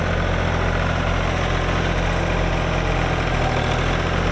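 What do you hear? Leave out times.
The diesel engine of a 1999 New Holland TN65S loader tractor running steadily as the tractor is driven around.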